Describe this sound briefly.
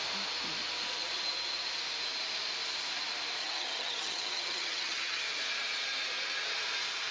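Steady running noise of a potato chip processing line's machinery: a continuous hiss with faint steady high tones from its motors, without pauses or knocks.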